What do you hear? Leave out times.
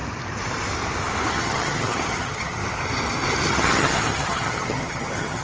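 Small waves breaking and washing up on a sandy shore, with wind on the microphone.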